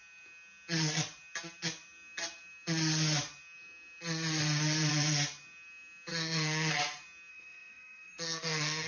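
Cordless rotary tool with a small sanding drum grinding into polystyrene foam: a buzzing note each time the drum bites in, about five passes of half a second to a second, with the motor running quietly in between.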